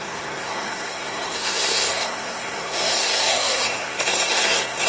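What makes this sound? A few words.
wood lathe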